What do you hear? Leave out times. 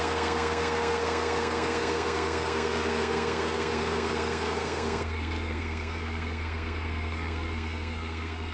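Fiatagri 160-90 DT tractor's six-cylinder turbocharged 8.1-litre Fiat diesel engine.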